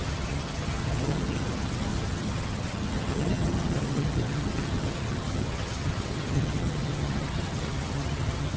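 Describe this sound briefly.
Steady hiss of rain.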